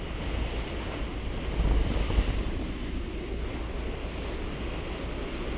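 Sea water rushing past a moving ship's bow, with wind buffeting the microphone.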